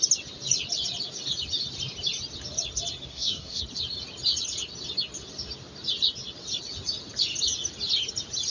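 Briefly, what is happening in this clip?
Many small birds chirping continuously in a dense, overlapping chorus of short high chirps.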